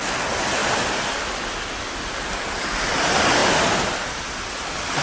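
Ocean surf, a steady hiss of waves washing on a shore that swells to its loudest a little past the middle.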